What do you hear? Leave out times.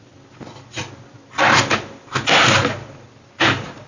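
Kitchen knife cutting through green bell peppers and knocking on a plastic tray: a series of irregular cuts and knocks.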